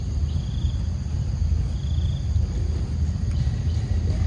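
Outdoor ambience: a steady low rumble under a constant high insect drone, with two short high chirping trills, about a second and two and a half seconds in.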